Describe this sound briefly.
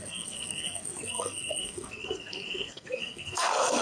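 Splashing in a shallow river as a person moves about in the water.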